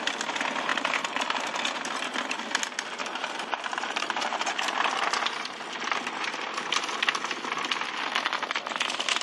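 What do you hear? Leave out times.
Many Hexbug Nano toy bugs buzzing at once, their tiny vibration motors rattling them about on their rubbery bristle legs: a steady, dense rattle full of small clicks.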